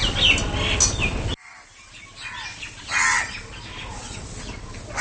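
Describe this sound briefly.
Birds calling: a quick run of small chirps.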